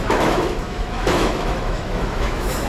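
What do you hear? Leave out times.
Background din of a crowded buffet dining room: a steady low rumble with indistinct voices and a few clinks of dishes and cutlery.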